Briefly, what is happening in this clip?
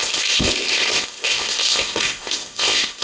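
Amazon mailer packaging crinkling in irregular bursts as it is handled and cut open with a knife.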